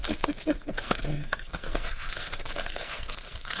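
Plastic shrink wrap on a trading-card blaster box being torn off and crinkled by hand: a dense, continuous crackle. A voice is heard briefly in the first second or so.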